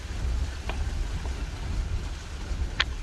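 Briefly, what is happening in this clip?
Jeep Cherokee Trailhawk driving slowly on a forest road: a steady low rumble of engine and tyres, with a couple of brief ticks.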